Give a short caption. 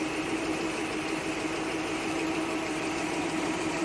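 Napkin paper folding machine running steadily: a continuous mechanical drone with a steady hum from its motors, rollers and folding gear.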